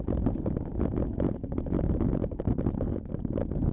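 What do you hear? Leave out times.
Wind rumbling on the microphone of a camera carried on a bike riding a trail, with frequent small knocks and rattles throughout.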